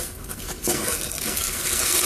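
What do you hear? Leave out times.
Cardboard box flaps being handled and plastic bubble wrap rustling and crinkling as it is pulled out of the box, in irregular bursts.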